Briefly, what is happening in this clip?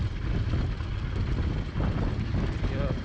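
Harley-Davidson Low Rider S V-twin running steadily under way on a dirt road, mixed with wind rumble on the microphone.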